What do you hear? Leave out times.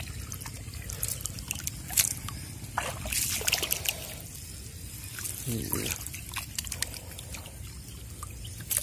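Water trickling and dripping off a monofilament gill net as it is lifted out of a flooded rice paddy, with small splashes now and then.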